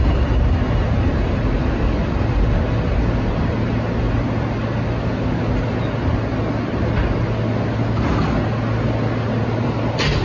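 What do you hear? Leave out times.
New York City subway car running on elevated track and slowing into a station.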